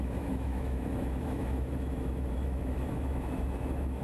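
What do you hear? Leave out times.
Steady running noise of a passenger train at speed, heard from inside the carriage: an even low rumble with a faint steady hum over it and no distinct rail clicks.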